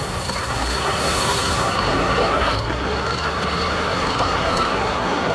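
Crickets chirping in a steady repeating rhythm, about two to three chirps a second, stopping about four and a half seconds in, over a low steady rumble.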